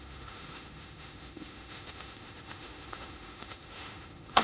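Plastic bubble wrap crinkling and rustling as it is unwrapped by hand, with small ticks throughout and one sharp click near the end.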